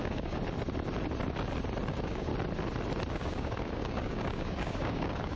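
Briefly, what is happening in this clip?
Steady wind noise rushing over the microphone of a moving motorcycle, a dense low rumble with no breaks.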